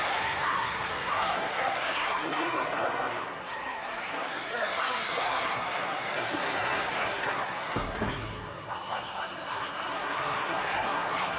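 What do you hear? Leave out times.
Wrestling-hall crowd noise: many spectators' voices calling and shouting over one another.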